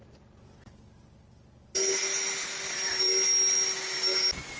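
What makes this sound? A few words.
angle grinder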